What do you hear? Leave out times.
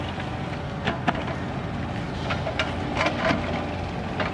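Kubota mini excavator's diesel engine running steadily under digging load, its hum swelling and easing as the arm and bucket work. Scattered short knocks and scrapes of the steel bucket in soil and stones.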